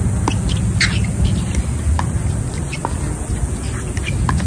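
Pickleball paddles striking a hard plastic ball in a rally: sharp, hollow pops at irregular intervals of about a second, the loudest two about two and three seconds in. A steady low wind rumble runs on the microphone underneath.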